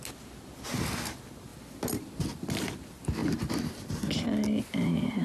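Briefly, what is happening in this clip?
Handling noise as embroidery thread is readied for the needle: a few short sharp clicks and taps with a brief soft rustle.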